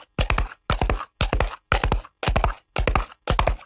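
Horse hooves clip-clopping in an even rhythm, a cluster of two or three sharp knocks about twice a second.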